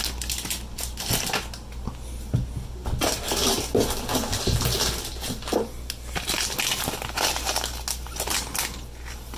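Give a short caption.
Clear plastic repack bags and card sleeves crinkling and rustling as trading cards are handled, coming and going with small clicks and short quieter gaps.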